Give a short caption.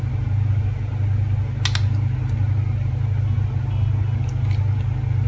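A metal spoon clinks now and then against a china bowl and a glass dish as diced fruit cocktail is spooned out and spread.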